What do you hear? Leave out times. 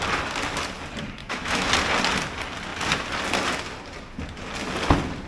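Silver metallic plastic packaging bag crinkling and tearing as it is ripped open and pulled off a car mat, in irregular crackling surges.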